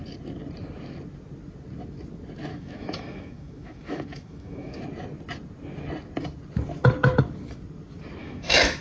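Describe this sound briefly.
Small metal clicks and scraping from the insert of a giant replica tabletop Zippo lighter being handled as its flint-spring screw is turned in. Scattered clicks throughout.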